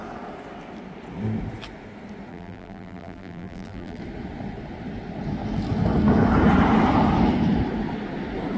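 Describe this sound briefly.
Road traffic: cars passing by on a city street, growing louder as each goes past, with the loudest pass late on.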